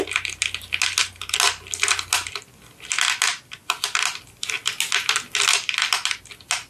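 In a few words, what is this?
gumballs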